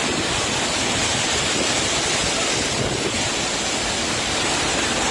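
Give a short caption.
Steady rushing noise of heavy rain and wind on the microphone.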